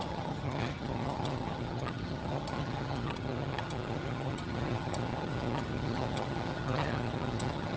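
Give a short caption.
Steady mechanical hum of the motor-driven 1965 Chevrolet Corvette cutaway working chassis, its cut-open engine and drivetrain turning over, with scattered faint ticks.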